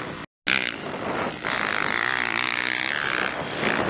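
Motocross bike engines running hard as riders race along the track, the engine pitch rising and falling with the throttle and climbing near the end. The sound drops out completely for a moment about half a second in.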